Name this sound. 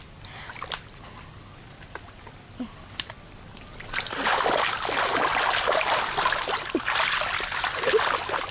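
water splashing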